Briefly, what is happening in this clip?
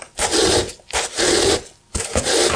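Irregular crinkling, crunching and scraping handling noises in short strokes with brief pauses.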